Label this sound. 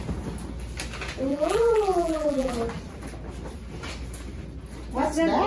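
vocal call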